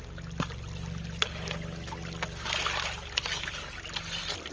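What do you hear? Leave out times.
A small stream trickling over stones and mud, with splashes and clicks as hands work in the water.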